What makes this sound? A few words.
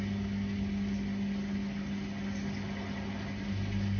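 washing machine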